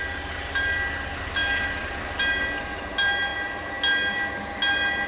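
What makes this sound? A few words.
locomotive bell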